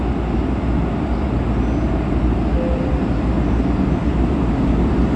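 Train running through the station, a steady rumble with no break.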